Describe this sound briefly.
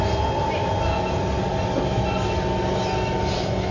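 Inside the carriage of a Singapore MRT East-West Line train running on an elevated track between stations: a continuous rumble of the wheels on the rails with a steady hum.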